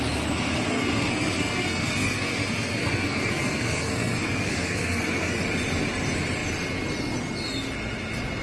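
Large Heli forklift's engine running steadily as it carries a long load of nested steel pipes on a boom attachment. The sound is a constant rumble with no breaks, easing slightly near the end.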